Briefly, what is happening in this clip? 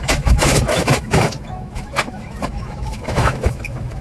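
Scattered knocks, cracks and bangs of a wooden wall cabinet being pulled and pried off the wall, in several clusters of sharp impacts with short quieter gaps between.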